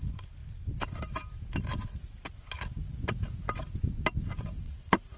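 A steel-bladed digging tool chopping into dry soil and roots at the base of a shrub: a string of short, sharp strikes, about two or three a second, some with a clink.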